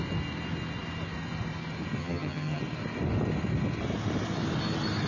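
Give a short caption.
Motorcycle engine running at road speed, a steady drone mixed with heavy wind rush over the microphone and tyre noise on the wet road.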